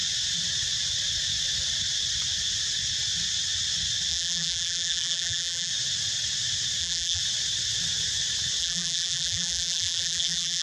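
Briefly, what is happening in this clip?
Steady high-pitched drone of a chorus of insects, with a fainter low rumble beneath.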